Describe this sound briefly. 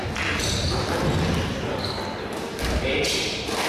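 Squash rally.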